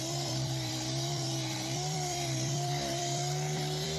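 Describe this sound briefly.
Random orbital sander running steadily against a car's front wing, its pitch wavering slightly.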